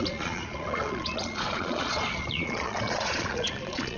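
Water sloshing and light splashing from a swimmer moving through canal water, with a sharper splash near the end.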